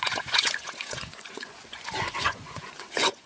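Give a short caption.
A dog shifting about in a plastic tub of water, making irregular splashes and sloshes, with short dog vocal noises mixed in.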